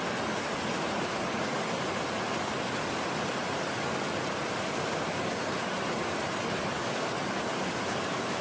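Whitewater rapids and a waterfall rushing, a steady, unbroken roar of water that starts and stops abruptly with the clip.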